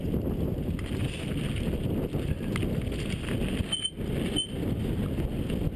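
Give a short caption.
Mountain bike rolling down a rough dirt and gravel trail: a steady rumble of tyres on the ground, with the bike rattling over bumps.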